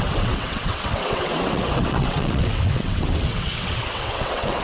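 Rushing water of a rocky mountain creek's riffles, with gusts of wind buffeting the microphone in uneven low rumbles that ease off near the end.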